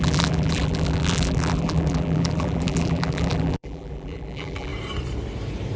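Plastic wrapping crinkling and crackling around a metal loaf tin as it is handled. About halfway through it cuts to quieter, softer handling sounds.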